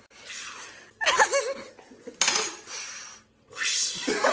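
People laughing: four breathy, wheezing bursts of laughter with short voiced peaks, the loudest about a second in and near the end.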